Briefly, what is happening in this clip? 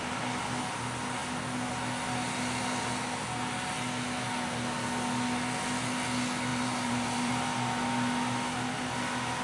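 Grapple truck's diesel engine running at a steady speed to drive the loader's hydraulics, a constant low hum, with cars passing on the street.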